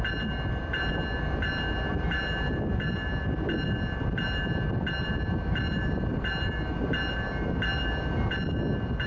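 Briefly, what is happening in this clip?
Locomotive warning bell ringing over and over at a steady pace on a driverless iron-ore locomotive, the warning that it is about to move off on its own.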